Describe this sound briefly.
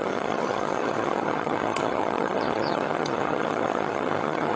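Steady rush of flowing river water.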